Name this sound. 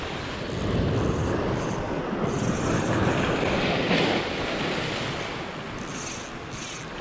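ocean waves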